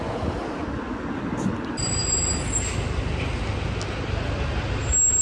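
Street traffic noise: a steady low rumble of passing vehicles, swelling louder near the end, with faint high-pitched steady tones from about one and a half seconds in.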